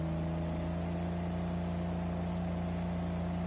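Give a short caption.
Sonalika DI 22 mini tractor's 20 hp diesel engine idling.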